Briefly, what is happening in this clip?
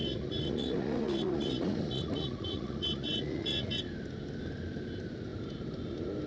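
Many motorcycle engines running together at idle.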